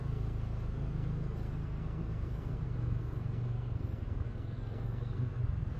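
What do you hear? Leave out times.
Small motor scooter's engine running as it rides along a street, with a steady low rumble of engine, road and wind.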